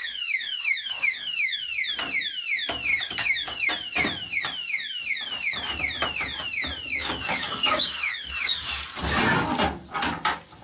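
Swiftlet lure call played through a swiftlet house's speakers: a fast, evenly repeated chirp that falls in pitch, about three a second, fading out about eight and a half seconds in. Then come metallic clicks and rattles of padlocks being unlocked on the door.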